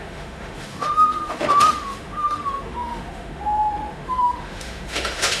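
A person whistling a short tune of about six held notes that step mostly downward, with light clatter from brushes and paint tubes being handled in a toolbox, loudest near the end.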